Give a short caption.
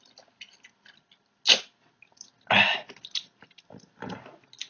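A person chewing and sucking on a lime wedge: small wet mouth clicks.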